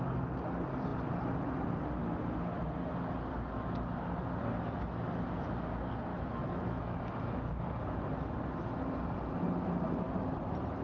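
Steady road traffic noise, a continuous low rumble of vehicles, a little louder about nine and a half seconds in.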